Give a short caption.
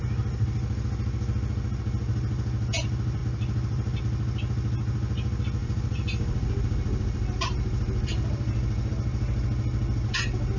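An engine idling steadily, a low hum with a fast even pulse, with four sharp clicks over it.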